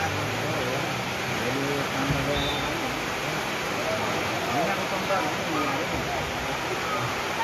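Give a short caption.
A steady, loud rushing noise with faint, scattered shouting voices of players and onlookers.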